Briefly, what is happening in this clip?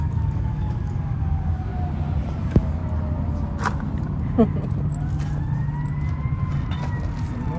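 Hand trowel scraping and clicking through crushed lava rock and soil while Bermuda grass is dug out by the roots, with sharp clicks most frequent in the first part.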